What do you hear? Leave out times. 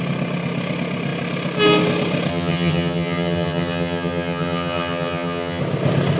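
CC 203 diesel-electric locomotive hauling a train up the grade toward the listener, its low engine drone growing gradually louder.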